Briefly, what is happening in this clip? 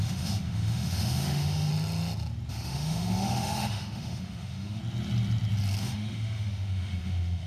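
Big-engined lifted mud-bogging trucks revving hard as they plow through a deep mud pit, the engine pitch repeatedly climbing and dropping back as they shift and work the throttle.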